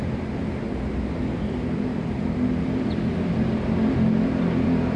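Low engine rumble of a motor vehicle, growing gradually louder and loudest in the second half. Two faint short high chirps are heard, one a little past the middle and one near the end.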